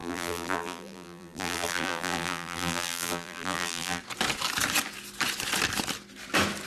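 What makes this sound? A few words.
foil card pack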